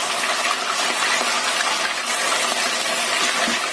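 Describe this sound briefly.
Marinated chicken pieces sizzling steadily as they fry in hot oil in a pan, a dense crackling hiss.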